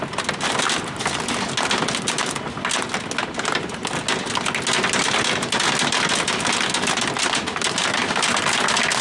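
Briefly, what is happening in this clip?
Hail and heavy rain pelting down: a dense clatter of many small hits over a steady rushing noise.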